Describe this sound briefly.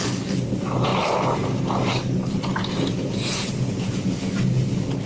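Plastic garbage bag and the paper waste inside it rustling and crinkling in irregular bursts as gloved hands rummage through the trash, over a low steady hum.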